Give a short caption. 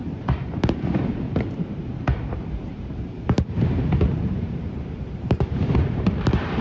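Aerial firework shells bursting in an irregular run of about twenty sharp bangs, sometimes several in quick succession, over a steady low rumble.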